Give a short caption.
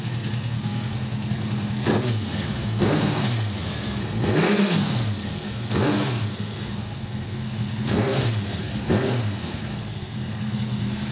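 Suzuki GSF1200 Bandit's inline-four engine idling through a stainless 4-1 exhaust with a Beowulf short end can, with stage 3 air filters and carb jets. The throttle is blipped in short revs that rise and fall quickly.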